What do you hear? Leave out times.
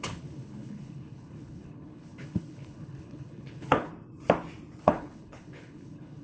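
Chinese cleaver chopping through melon and knocking down onto the cutting board in scattered single strokes.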